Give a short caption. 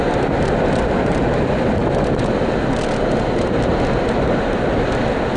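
Steady road and engine noise heard from inside a moving car's cabin, an even rumble with no sharp changes.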